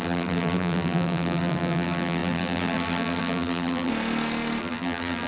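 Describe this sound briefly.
Twin four-stroke glow engines of a large radio-controlled Cessna 337 Skymaster model (an OS 95 in front, a Magnum 91 behind) running in flight.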